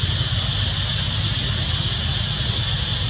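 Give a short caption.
Steady, high-pitched insect chorus droning without a break, over a constant low rumble.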